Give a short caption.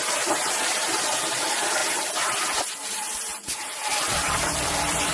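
CNC plasma torch cutting 14-gauge hot-rolled steel sheet.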